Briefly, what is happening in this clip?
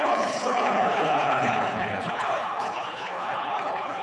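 Basketball game sound in an arena: a crowd's voices with a basketball bouncing on the hardwood court and a few short knocks.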